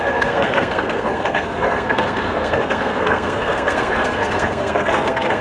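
Engine of a large early vintage tractor running steadily as the tractor drives slowly past.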